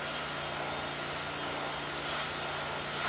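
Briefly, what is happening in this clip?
Hot-water pressure washer's high-pressure jet blasting a metal plate and stripping its paint: a constant hiss of spray on metal, with a steady low hum underneath.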